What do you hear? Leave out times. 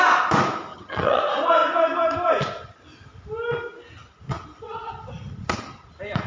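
A ball being kicked during play: a series of sharp thumps spaced irregularly through the stretch, with players' loud shouts and calls in between.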